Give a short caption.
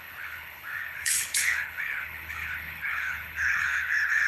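Crows cawing again and again.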